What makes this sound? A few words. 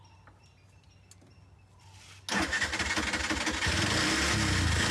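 tuk-tuk engine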